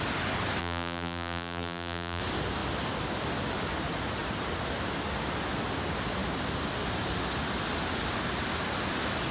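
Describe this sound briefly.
Ottawa River rapids in spring flood.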